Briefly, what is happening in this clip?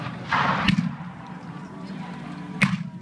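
Scattered black-powder musket shots from a re-enactment firing line.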